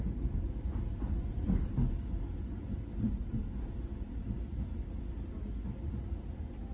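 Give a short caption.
Docklands Light Railway train running on the track, heard from inside the carriage.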